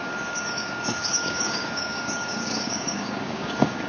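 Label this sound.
bird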